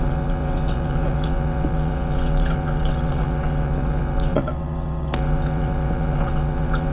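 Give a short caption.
Air conditioner running with a steady hum, over soft chewing and occasional small clicks of eating by hand.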